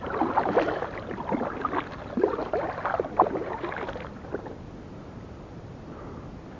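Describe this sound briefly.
Water splashing and trickling from strokes that move a small boat along.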